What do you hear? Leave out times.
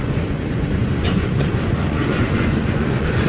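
Slow-moving freight train of boxcars, covered hoppers and flatcars rolling past: a steady rumble of steel wheels on rail.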